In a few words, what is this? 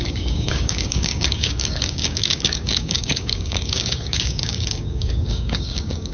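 puppy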